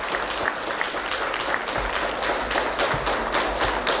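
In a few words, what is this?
applause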